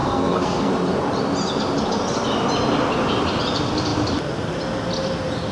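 Small birds chirping over a steady background rumble, with the faint drone of a distant light aircraft's piston engine and propeller overhead.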